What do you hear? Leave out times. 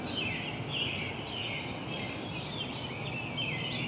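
A dense chorus of small songbirds chirping and twittering without pause, over a low steady hum.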